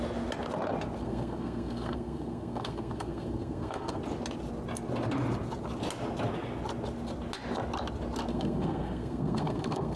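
Plastic push-in retainer clips snapping as their centres are pushed in and they are popped out of a plastic air intake panel, with a string of sharp clicks a second or two apart and some rattling of hard plastic being handled.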